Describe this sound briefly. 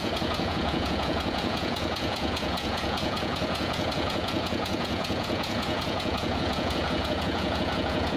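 Engine of a homemade 'grandong' dump truck idling steadily, with a rapid, even pulsing knock.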